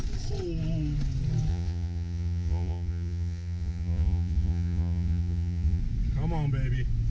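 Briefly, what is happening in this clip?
A Jeep's engine and drivetrain rumbling steadily, heard from inside the cabin as it drives along a muddy, flooded trail. Short shouts and exclamations from the occupants break in several times over it.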